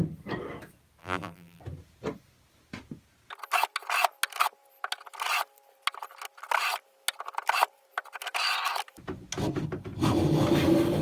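Hand smoothing plane cutting shavings along the rough-sawn edge of a wooden shelf board: a series of short strokes, then one longer, steadier stroke near the end.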